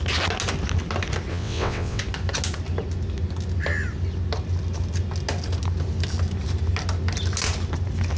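Clear plastic blister packaging crinkling and clicking irregularly as a glue gun is pulled out of it by hand, the sharpest crackles about seven and a half seconds in and near the end, over a steady low hum.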